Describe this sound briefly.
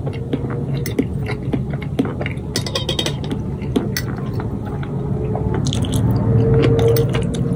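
Close-miked chewing and biting of roasted food, with many small sharp clicks throughout.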